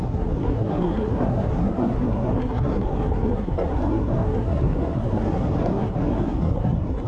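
Steady wind rush buffeting a helmet-mounted camera's microphone on a sport bike at highway speed, the engine and road noise buried beneath it.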